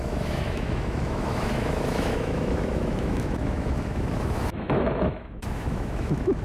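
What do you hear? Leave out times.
Motorcycle engine running as the bike picks up speed, buried in heavy wind noise on the microphone and tyre hiss from the wet road.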